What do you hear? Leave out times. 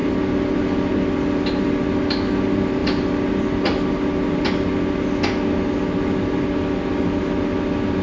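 Grove GMK 165 mobile crane running steadily, a constant machine hum with strong steady tones.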